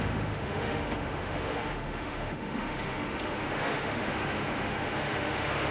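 Mercedes-Benz Unimog U1700L ex-army truck driving along a dirt bush track: a steady diesel engine hum with tyre and body noise, growing a little louder near the end.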